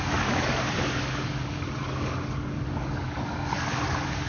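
Small waves washing onto a sandy shore, with wind on the microphone and a steady low hum underneath; the rush grows louder near the end.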